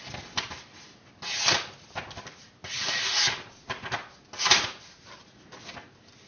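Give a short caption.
A freshly sharpened Gerber folding knife slicing through a sheet of printer paper.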